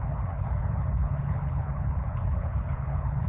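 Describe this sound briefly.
Steady low rumble of a handheld phone's microphone while its holder walks along a leaf-covered path.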